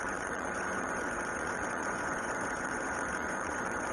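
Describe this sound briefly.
Steady background hum and hiss with a faint constant high tone, unchanging throughout; no bird calls.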